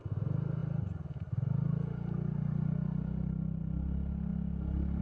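TVS Ntorq 125 scooter's single-cylinder engine labouring on a slippery mud track: it pulses unevenly at low revs, picks up about one and a half seconds in, then runs steadily under throttle.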